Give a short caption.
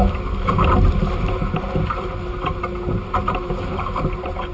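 Sailing catamaran hulls running through choppy water: steady rush and splash of water along the hulls, with wind buffeting the microphone and a few louder wave slaps against the hulls.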